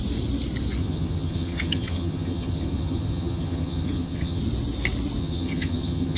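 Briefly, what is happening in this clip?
A Gerber Diesel multitool's plier-head wire cutters snipping thin wire: a few sharp, scattered clicks over a steady low background hum.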